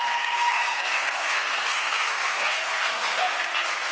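Audience applauding and cheering, with a few held whoops in the first second.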